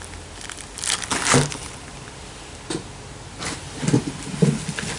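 Plastic bag of thread cones crinkling and rustling as it is handled and set aside, with a sharp click about one and a half seconds in and softer rustles near the end.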